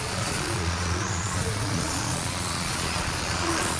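Radio-controlled sprint cars running laps on a dirt oval: their motors make high whines that rise and fall as the cars speed up and pass, over a steady background of tyre and track noise.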